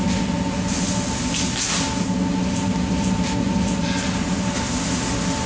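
A steady low hum with a faint, constant high tone above it, and a brief scuff or swish about one and a half seconds in.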